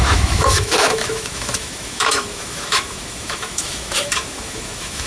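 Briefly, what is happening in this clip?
Scattered light clicks and taps of sheet metal and plastic as an oscilloscope's metal power-supply assembly and its cables are handled and seated back into the plastic case, with stretches of soft low handling noise.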